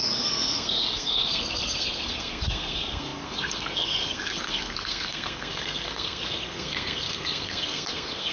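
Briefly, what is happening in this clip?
Outdoor rural ambience: a steady high chirring of insects, with a few short bird chirps and scattered sharp clicks.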